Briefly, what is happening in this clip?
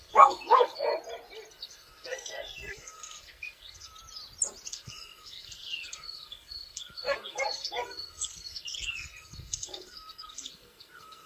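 Wild birds calling from the wooded hillside: many short chirps.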